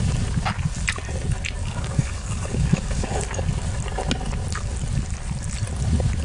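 Close-miked wet chewing and mouth clicks from someone eating rice and omelette, with irregular small smacks and a soft squish of rice being pressed together by hand.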